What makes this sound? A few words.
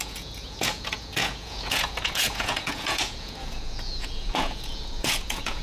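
knocking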